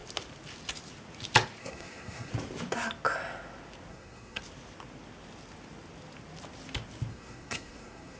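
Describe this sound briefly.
Hand-handling noises from working on a jute craft figure: scattered light clicks and taps.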